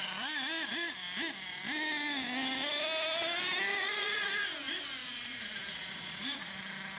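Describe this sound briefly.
Small nitro engine of a radio-controlled monster truck running and revving up and down as it is driven, its pitch rising and falling again and again.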